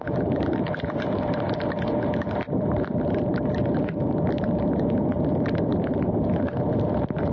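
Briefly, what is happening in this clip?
Electric dirt bike's motor whining at a steady pitch over the hiss of tyres on a wet road, with frequent crackles.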